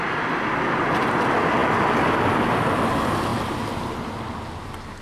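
A car passing by: a rushing noise that swells to a peak about two seconds in, then fades away.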